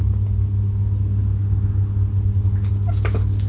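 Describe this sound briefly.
Chickens pecking and scratching about in a coop: scattered light taps and clicks.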